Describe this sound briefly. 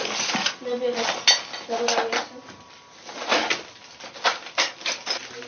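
Rubble and broken shards clinking and crunching as people walk over and rummage through the debris of a wrecked room: an irregular run of sharp clinks and scrapes.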